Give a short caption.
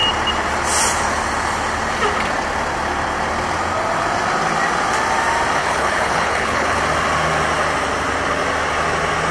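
Steady road traffic noise from passing vehicles.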